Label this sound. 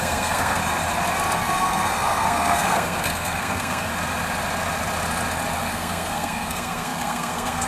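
excavator engine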